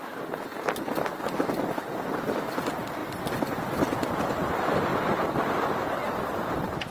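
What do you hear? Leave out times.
Riding noise from a moving bicycle: a steady rush of wind and rolling noise on the microphone, with scattered sharp clicks and knocks.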